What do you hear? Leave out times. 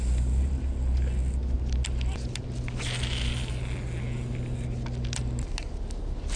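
Handling noise from a rod and fishing reel as the line is worked: brief rustles and a few sharp clicks.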